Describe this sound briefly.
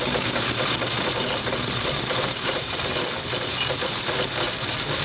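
Many coins rattling through a mechanical coin-counting and sorting machine in a dense, continuous clatter.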